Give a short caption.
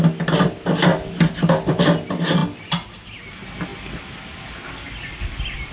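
A quick run of sharp plastic clicks and rattles as the fuel cap of a portable generator is twisted off.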